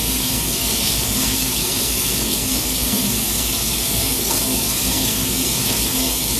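Kitchen sink faucet running in a steady stream while hands are washed under it.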